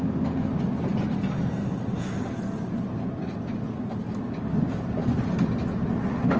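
Mercedes V8 diesel of a Neoplan N116 Cityliner coach running steadily under way, heard from the driver's seat inside the cabin: a low engine drone with road noise, growing a little louder near the end.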